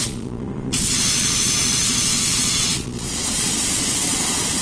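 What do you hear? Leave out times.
Small hand-held sandblasting gun spot-blasting rivet heads with dry black iron sand.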